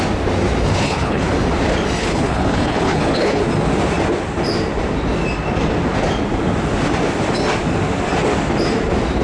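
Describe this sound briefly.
Kawasaki C3 bilevel coaches rolling past at speed, a steady rush of wheels on rail with frequent clacks over rail joints and brief high wheel squeals.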